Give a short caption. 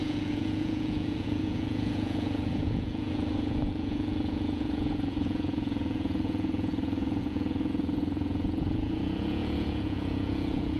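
ATV (quad bike) engine running steadily as it rides along a dirt trail, its pitch shifting up and down with the throttle.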